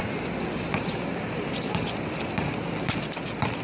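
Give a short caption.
A basketball being dribbled on a hard outdoor court.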